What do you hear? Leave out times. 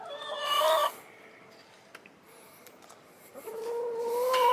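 Backyard chickens calling while they feed.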